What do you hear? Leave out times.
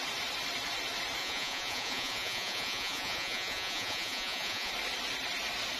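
Band sawmill cutting through a large teak log: a steady mechanical running noise with an even high whine from the blade in the wood.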